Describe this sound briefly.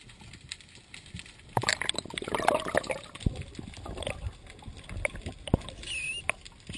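Underwater sound through a GoPro housing: water sloshing and gurgling.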